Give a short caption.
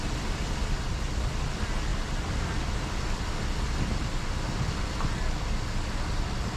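Steady low rumble of a car running, engine and road noise with no clear change in level.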